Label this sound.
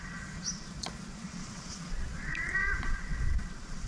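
crow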